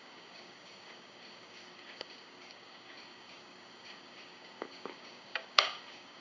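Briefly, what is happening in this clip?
Plastic clicks and knocks from handling a countertop denture and toothbrush cleaner, as its toothbrush holder is taken out of the front slot and a toothbrush is fitted in. The clicks come irregularly, singly and in small clusters, with long quiet gaps between them.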